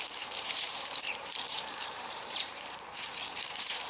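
Strawberry leaves and stems being pulled and snapped off a plant by hand: a run of crackling, rustling clicks.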